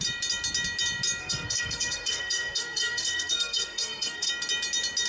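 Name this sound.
crossing bell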